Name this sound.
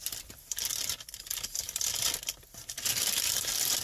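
paper packaging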